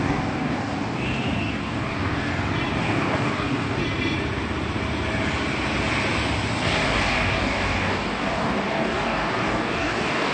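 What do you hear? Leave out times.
Steady low rumbling background noise.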